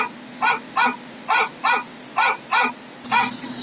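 A dog barking over and over, short barks loosely in pairs, about two a second. A hiss of background noise comes up under the barks near the end.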